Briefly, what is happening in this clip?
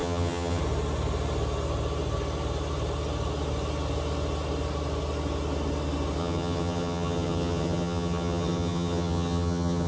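Kubota BX2380 tractor's three-cylinder diesel running at a steady working speed, driving a front-mounted Kubota BX2816 snowblower that is throwing snow.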